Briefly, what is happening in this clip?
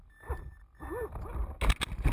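Irregular knocks, bumps and scrapes of a radio-controlled rock crawler on rock, picked up close by a camera mounted on the truck's body, over a low rumble.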